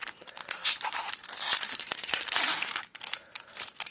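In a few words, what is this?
card pack wrapper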